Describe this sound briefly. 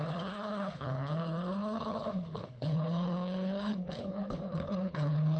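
Audi A1 rally car driven hard on a stage: the engine revs up and drops back again and again with quick gear changes.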